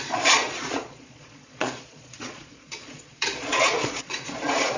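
Raw meat pieces being mixed by hand with spice powders in an aluminium pot: wet squishing and rustling in several bursts, the longest near the end, with light clinks of the metal pot.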